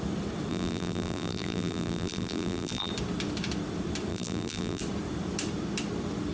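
A scattering of faint, light clicks and taps as a mini hot glue gun is worked against a small terracotta pot, the sharpest about two and a half seconds in, over a low steady hum.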